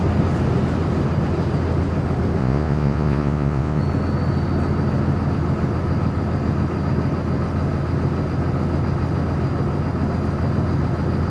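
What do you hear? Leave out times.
Grain-hauling vehicle's engine running steadily, with an even low hum and a faint constant high whine.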